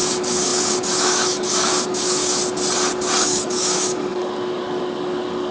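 Airbrush spraying Createx Auto-Air sealer in about eight short hissing bursts, roughly one every half second, stopping about three and a half seconds in. A steady hum runs underneath.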